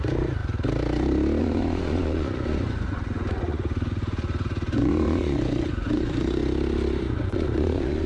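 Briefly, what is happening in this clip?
Husqvarna FX 450 dirt bike's single-cylinder four-stroke engine revving up and down over and over as it is ridden along a dirt trail.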